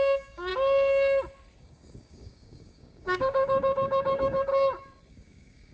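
Shofar being blown: a short blast at the start, then a held blast of about a second, each opening with a quick slide up to the same steady note. After a pause of nearly two seconds comes a rapid run of about nine short staccato notes lasting a second and a half.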